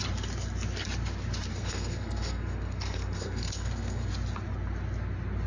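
Scissors snipping through a sheet of white paper, a series of small irregular snips with light paper rustle, over a steady low hum.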